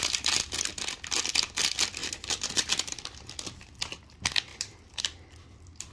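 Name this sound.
slime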